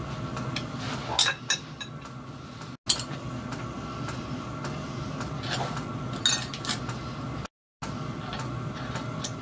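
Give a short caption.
Scattered metallic clicks and clinks as a dividing head's steel index plate and crank are handled and fitted, over a steady machine hum.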